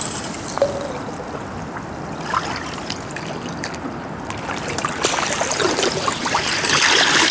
Ploumanach, Port, France - Waves carryings a bunch of Sea Shells
Dans un coin du port, des petites vagues ont ramassés des coquillages.
Waves carryings a bunch of Sea Shells in an enclosure of the port.
/Oktava mk012 ORTF & SD mixpre & Zoom h4n